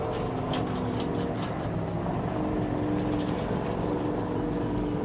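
Jetboat engine running at a steady pitch.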